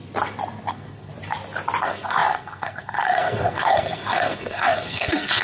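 Golden retriever biting and chewing a hard piece of rusk, a string of irregular crunches with a sharp crack near the end.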